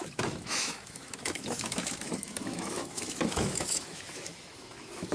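Fishing rods with spinning reels being picked up and handled over a plastic kayak: irregular knocks, clicks and rattles as rods, reels and gear bump together and against the hull.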